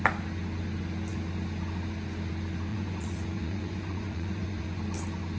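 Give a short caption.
Sharp wooden clacks of honor-guard rifles being slapped and caught during a rifle-spinning drill, about a dozen scattered through, over a steady low hum.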